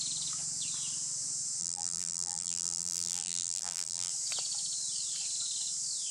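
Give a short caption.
Steady high-pitched insect drone, with many short falling bird chirps repeating throughout.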